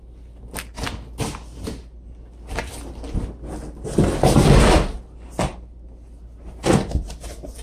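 A large cardboard shipping box being handled and opened: a few short clicks and rustles, then a longer, louder rush of cardboard noise about halfway through as the box is shifted, and more cardboard rustling near the end as the lid is pulled open.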